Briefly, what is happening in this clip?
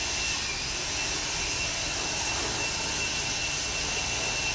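Makita DUB185 18V cordless battery blower running: a steady rush of air with a high motor whine.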